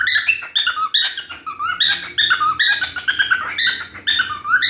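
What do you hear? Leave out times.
Cockatiel singing: a continuous string of short whistled notes, many sliding up in pitch, repeated over and over in phrases.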